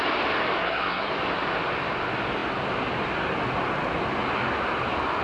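Airbus A380's jet engines running at low thrust as it taxis, a steady distant whoosh that eases off slightly at first and then holds level.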